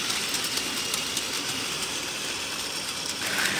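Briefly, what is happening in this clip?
Plarail motorized Merlin toy locomotive running along plastic track.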